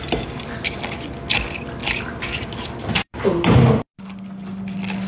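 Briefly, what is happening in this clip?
Spoon stirring a bowl of dry kibble mixed with raw egg, the kibble clicking and scraping in short strokes.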